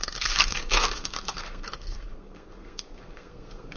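Trading cards being handled and slid through the hands, a papery rustle that is densest for the first two seconds, then quieter with a few light clicks.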